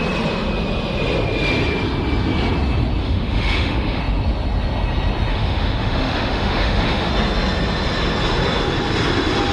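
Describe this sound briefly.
Boeing 747 airliner on final approach with its landing gear down, its four jet engines running in a heavy low rumble with a high whine that slowly falls in pitch.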